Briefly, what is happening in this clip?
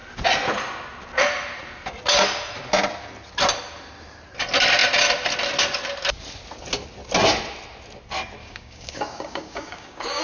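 Irregular metallic clanks, knocks and scrapes as an engine is lifted out of a 2005 Honda Element's engine bay on a hydraulic engine hoist and worked clear of the surrounding parts.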